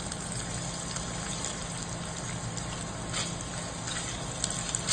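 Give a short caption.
Red curry paste bubbling and sizzling in oil in a frying pan, with scattered small pops over a steady low hum.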